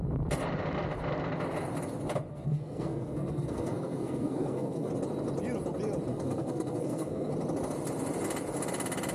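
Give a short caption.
Roller coaster train climbing its lift hill.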